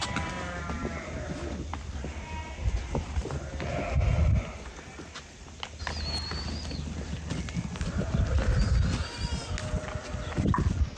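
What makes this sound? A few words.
sheep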